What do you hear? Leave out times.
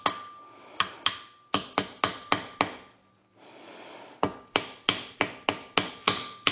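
Hammer driving a new wheel seal into a truck's one-piece hub and brake rotor.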